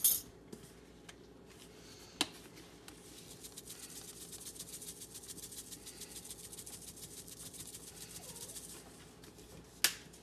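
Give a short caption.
Seasoning shaken from a spice bottle over a bowl of crushed cracker crumbs.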